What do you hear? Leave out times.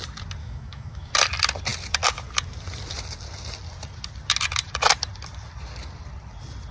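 About a dozen scattered sharp clicks and knocks over a low steady rumble.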